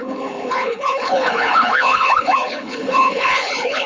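Many children's voices calling out and chattering over one another at once, fairly loud throughout.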